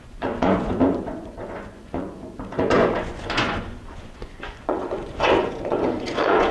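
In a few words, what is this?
cam-lock fastener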